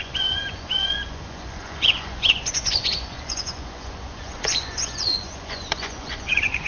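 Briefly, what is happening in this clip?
An unseen songbird singing loudly and without a break: a long run of varied, high whistled and chirping phrases, some built of short notes repeated in quick series.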